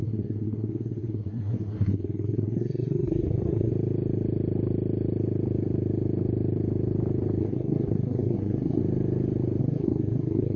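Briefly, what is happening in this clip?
A small motorcycle's engine running steadily while it is ridden along a road.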